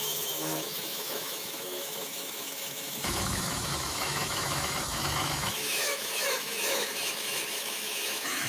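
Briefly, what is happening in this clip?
Electric drill clamped as a small wood lathe, running while a hand chisel cuts into a spinning wooden disc. The sound changes abruptly several times where the footage is cut.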